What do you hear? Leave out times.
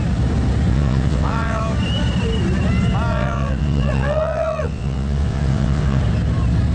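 Police motorcycles' V-twin engines rumbling steadily as a column of them rolls slowly past at close range.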